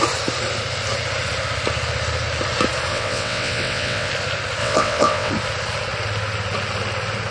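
Steel ladle stirring curry in a metal pressure-cooker pot over a wood fire, with a few light clicks and two sharp metallic taps on the pot about four and a half seconds in, over a steady low background rumble.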